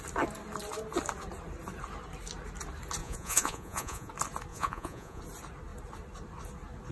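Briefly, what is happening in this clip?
Newborn puppies nursing from their mother: faint, scattered wet suckling clicks.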